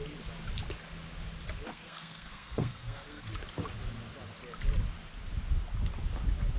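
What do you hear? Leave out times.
Canoe paddling on calm river water: paddle strokes and water dripping off the blades, with a few short sharp knocks and a low, uneven rumble.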